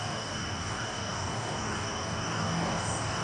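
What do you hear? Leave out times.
Steady high chirring of insects over a low hum.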